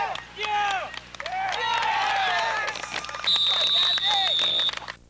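Spectators shouting from the sideline of a soccer game, then one long referee's whistle blast of about a second and a half, starting about three seconds in.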